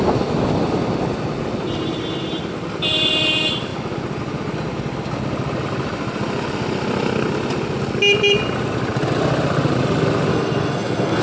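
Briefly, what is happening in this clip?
Motorcycle riding through traffic with vehicle horns honking.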